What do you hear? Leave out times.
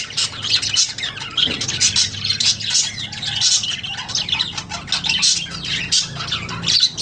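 Budgerigars chattering: a continuous run of short, high chirps and squawks with no pause.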